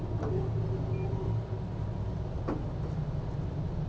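Steady low rumble of a Sunseeker 76 motor yacht's diesel engines ticking over, one engine in astern to drag the stern in toward the dock.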